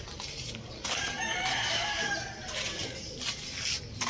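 A bird calling: one drawn-out call of about two seconds, starting about a second in, followed by a few sharp clicks near the end.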